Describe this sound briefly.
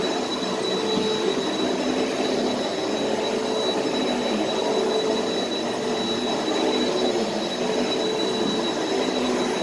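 Bagless upright vacuum cleaner running steadily while it is pushed over carpet. The motor's noise carries a constant high whine.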